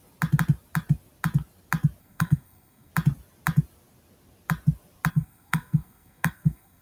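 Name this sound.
computer mouse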